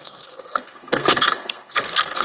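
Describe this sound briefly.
Handling noise from assembling a fabric enclosure on a metal-tube frame: rustling and crinkling of the fabric and plastic with clicks and knocks from the metal tubes and plastic corner joints. It starts with sparse clicks and a brief rustle.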